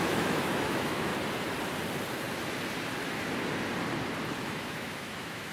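Wind blowing through grass and a bare tree: a steady noise that gradually dies down toward the end.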